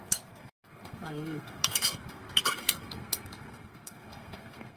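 Metal spoon clinking and scraping against a serving bowl and the cooking pot while mutton paya soup is spooned out, with several sharp clinks in the middle.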